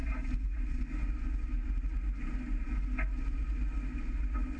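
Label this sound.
sailboat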